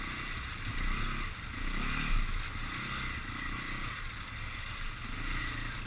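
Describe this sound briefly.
KTM dirt bike's engine running as it is ridden along a muddy, waterlogged track, the revs rising and falling with the throttle, with the tyres splashing through mud and puddles.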